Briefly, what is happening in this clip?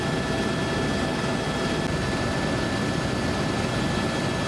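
Helicopter in steady flight heard from inside the cabin: a constant engine and rotor drone with a steady high whine above it.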